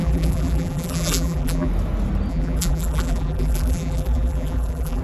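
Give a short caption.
Masking tape being torn and pressed by hand onto a stud on a boat hull.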